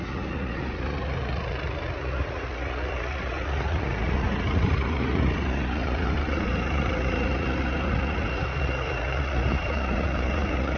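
Medical helicopter running on the ground, its turbine and rotor making a steady loud noise that grows a little louder about three and a half seconds in, with a faint high whine joining about halfway through.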